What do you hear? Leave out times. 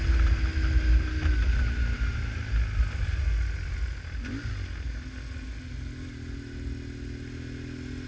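BMW R1150GS boxer-twin engine on the move, its revs rising and falling as the rider accelerates and eases off.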